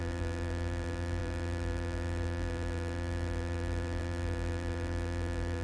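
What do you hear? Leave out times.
Steady, unchanging low hum with many overtones, the same level and pitch throughout with no breaks or other events.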